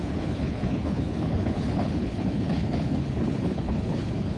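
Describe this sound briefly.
Freight train's covered hopper cars rolling past: a steady, loud rumble of steel wheels on rail.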